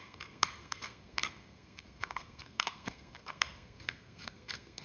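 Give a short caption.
Metal tweezers scraping and breaking up pressed eyeshadow and blush powder in a plastic makeup compact. The sound is irregular small clicks and crunchy scratches as the powder crumbles and the tips knock against the pans.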